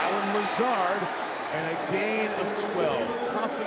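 Television football broadcast: a male commentator calling the play, heard quietly over steady crowd noise.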